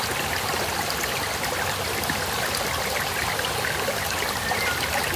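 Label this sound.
stream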